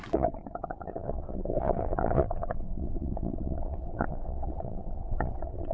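Muffled underwater sound picked up by a submerged action camera in shallow seawater: a low rumble of moving water with scattered faint clicks. It begins just after the camera splashes under, and the brighter open-air hiss comes back near the end as the camera breaks the surface.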